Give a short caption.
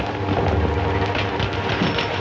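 Irregular knocking and clattering of boots and a horse's hooves on a dirt street, over a faint steady hum.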